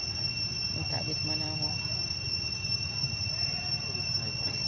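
Forest insects making a steady, high-pitched drone on two tones. About one and a half seconds in, a brief faint pitched call sounds over it.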